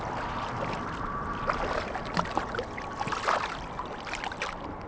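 River water flowing and lapping around a wading angler, with a few short splashes as a hand reaches into the water to land a trout; the biggest splash is about three and a half seconds in.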